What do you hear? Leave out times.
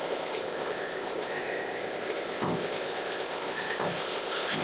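Barbecue chicken halves sizzling steadily on the hot grate of a charcoal smoker grill, with a few light knocks as a barbecue fork moves the pieces on the grate.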